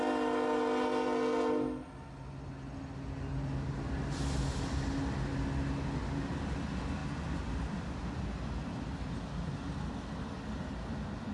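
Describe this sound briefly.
Norfolk Southern diesel locomotive's multi-note air horn blowing the grade-crossing signal: two long blasts, a short one.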